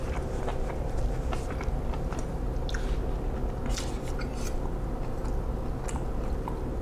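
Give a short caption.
Close-miked chewing and biting of steak and asparagus: a run of irregular wet mouth clicks and crunches over a faint steady hum.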